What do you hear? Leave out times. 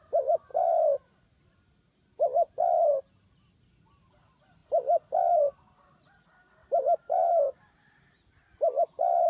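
Spotted dove cooing.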